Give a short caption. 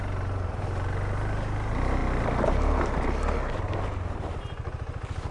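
KTM 390 Adventure's single-cylinder engine running steadily at low revs while riding a dirt trail.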